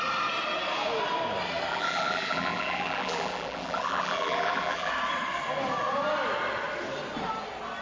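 Many overlapping voices of children and adults shouting and calling out, echoing in a gymnasium, with thuds of a soccer ball on the hard floor.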